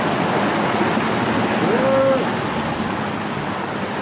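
Steady rush of wind and breaking waves around a sailboat in rough seas, with a short rising tone that holds briefly about one and a half seconds in.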